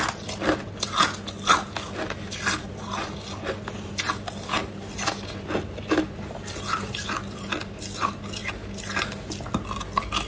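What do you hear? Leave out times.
Hard ice being bitten and crunched between the teeth.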